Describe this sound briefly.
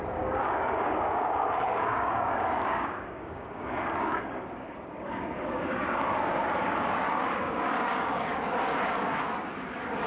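The CF-18 Hornet's twin General Electric F404 turbofans are loud and continuous as the jet climbs and passes.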